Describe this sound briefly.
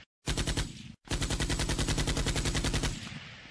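Rapid gunfire in about six bursts, the shots so close together that it sounds like machine-gun fire, with short gaps between bursts.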